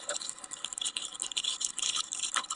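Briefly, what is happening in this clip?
Small plastic bags crinkling and rustling as they are handled, with a few sharp clicks mixed in.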